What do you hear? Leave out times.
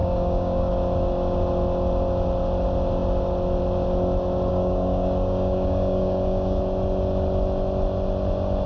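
Honda CB650R's 649 cc inline-four engine running at a steady cruise, its pitch rising a little mid-way and easing back, over a heavy low rumble of wind on the microphone.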